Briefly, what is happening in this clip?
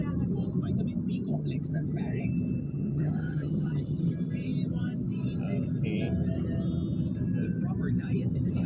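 Steady low rumble of a car's engine and tyres on the road, heard from inside the cabin while driving, with indistinct voices over it.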